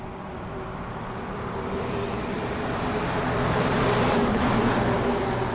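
A motor vehicle driving past on the road. Its engine and tyre noise swell gradually, peak about three and a half to four and a half seconds in, then fade as it moves away.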